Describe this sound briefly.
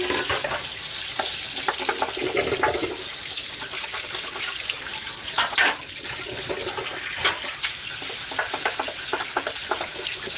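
Tap water running into a stainless-steel kitchen sink while a frying pan and bowls are scrubbed and rinsed by hand. Dishes knock and clatter against each other and the sink throughout.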